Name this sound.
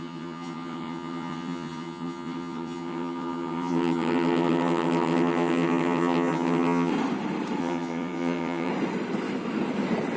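train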